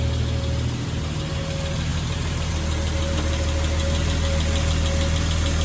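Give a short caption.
1967 Triumph Vitesse 2-litre straight-six, freshly rebuilt and not yet tuned, idling steadily on its refurbished twin carburettors.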